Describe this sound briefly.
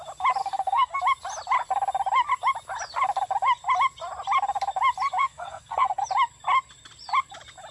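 White-breasted waterhen calling.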